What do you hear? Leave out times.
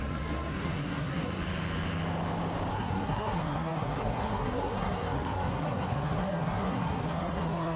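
Kolb Firefly ultralight's engine and propeller running steadily at high power.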